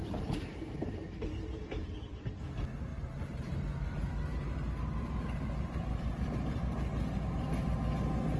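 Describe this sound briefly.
Passenger railroad cars rolling past close by, their steel wheels clicking over the rail joints over a continuous low rumble.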